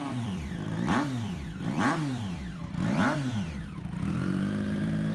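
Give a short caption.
Triumph Street Triple's inline-three engine being revved while the bike stands still.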